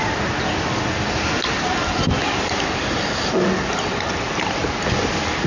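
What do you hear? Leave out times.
Eating rice by hand.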